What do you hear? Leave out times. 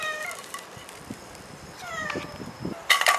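Cats meowing.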